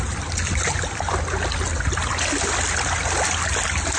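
Shallow water sloshing and splashing around a large sturgeon held at the water's edge, over a steady low rumble; the splashing gets busier in the last couple of seconds as the fish moves its tail.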